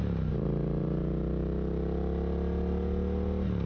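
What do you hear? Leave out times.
Triumph Speed Twin 1200's parallel-twin engine under way.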